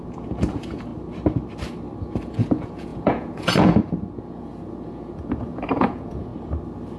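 Knife cutting up a block of cheese: scattered light knocks and clinks of the blade against the board, the loudest about three seconds in.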